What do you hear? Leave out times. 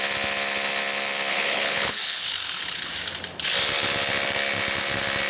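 Rotary hammer drill boring into a concrete wall, in three runs.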